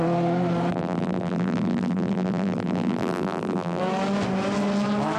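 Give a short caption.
Rallycross race cars' engines racing past at full throttle, more than one engine heard at once. The pitch rises again and again through the gears and drops on lifting off for the corners.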